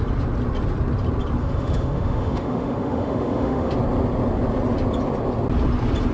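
Motorhome driving along, heard from inside the cab: a steady low rumble of engine and road noise, with faint small rattles.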